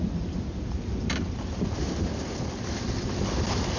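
Storm wind buffeting the microphone with a steady low rumble, light rain hissing faintly and growing near the end, and one sharp tap about a second in.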